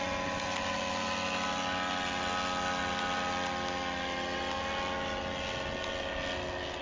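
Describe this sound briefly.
Paramotor's engine and propeller droning as the powered paraglider flies past overhead.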